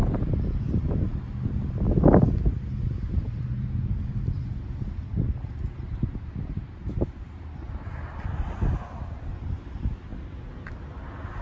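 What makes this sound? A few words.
wind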